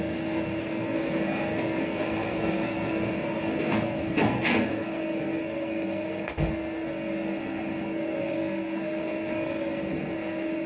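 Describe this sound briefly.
Steady electric machine hum from bakery equipment.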